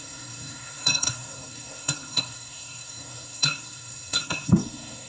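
Sharp clinks against a glass mixing bowl, about eight at irregular intervals with the loudest near the end, as roasted squash flesh is scraped off its skin into the bowl by hand.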